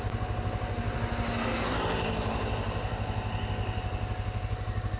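Motorcycle engine running steadily at low revs as the bike rolls slowly away from a stop, with one short click shortly after the start.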